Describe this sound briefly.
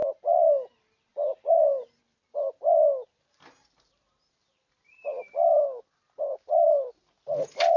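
Spotted dove (terkukur) cooing.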